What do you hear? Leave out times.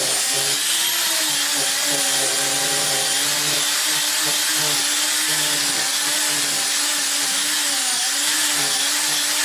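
Electric angle grinder with a sanding disc running continuously, sanding ipil wood. Its whine wavers in pitch as the disc is pressed into and eased off the wood.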